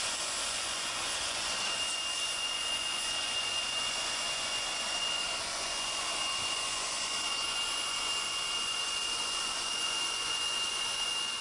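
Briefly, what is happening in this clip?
Leister hand-held hot-air gun blowing steadily.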